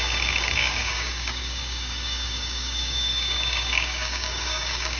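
Cordless drill running steadily with its bit pressed against the end of an aluminium rail, a continuous whirring with a thin high whine over it.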